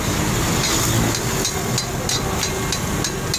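Metal spatula knocking and scraping against a metal karahi (wok) as a watery curry is stirred, sharp clinks about two to three a second over a steady background noise.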